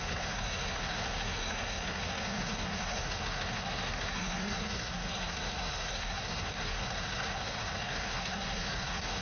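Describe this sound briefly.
John Deere 3650 tractor's diesel engine running steadily while it drives a timber crane loading logs, with a few knocks over it.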